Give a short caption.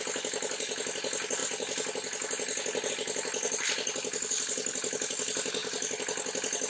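An engine running steadily at a constant speed: an even hum that holds one pitch throughout, with a few faint clicks over it.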